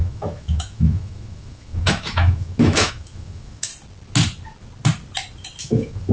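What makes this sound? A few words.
plastic toy pieces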